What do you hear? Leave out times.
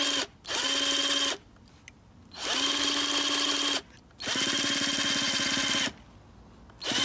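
Cordless drill spinning a nitro RC truck engine over in place of its broken pull starter.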